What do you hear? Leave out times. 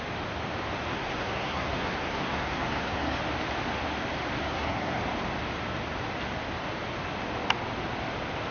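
Steady rain falling, an even hiss.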